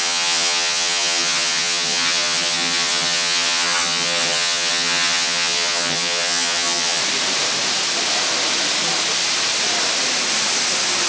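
Waterfall rushing: a steady, even hiss of falling water, with faint voices underneath.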